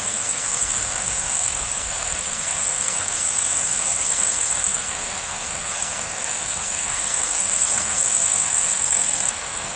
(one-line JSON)
{"title": "Zákoutí, Blatno, Czechia - Bílina soundscape with bumblebee", "date": "2019-08-04 14:35:00", "description": "Bumblebee next to the side creek of Bilina river", "latitude": "50.54", "longitude": "13.34", "timezone": "GMT+1"}